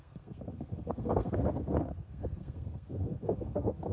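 Wind buffeting a phone's microphone in an irregular, gusting rumble, mixed with handling noise as the phone moves against a padded jacket.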